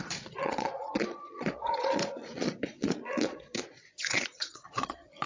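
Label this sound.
chewing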